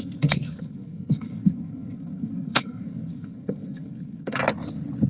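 A few scattered light clicks and taps, irregularly spaced, over a steady low hum.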